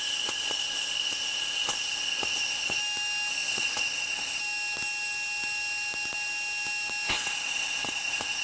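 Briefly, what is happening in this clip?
High-pitched whine inside a single-engine light aircraft's cockpit during the landing.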